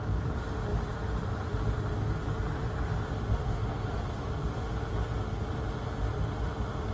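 Steady low machine hum with a faint steady tone in it, unchanging throughout.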